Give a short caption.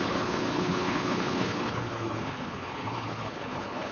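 BMW 330d race car's diesel engine heard from inside the cabin, pulling hard up through the gears, its pitch climbing steadily between shifts.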